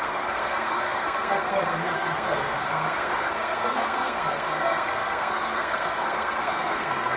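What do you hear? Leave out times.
Servis Quartz Plus washing machine filling with water for its first rinse: a steady rush of water through the inlet valve and detergent drawer, on low mains pressure.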